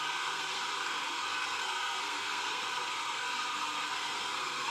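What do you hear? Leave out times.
Single-phase water pump motor, freshly wired with its run and start windings on a capacitor, switched on for a test run.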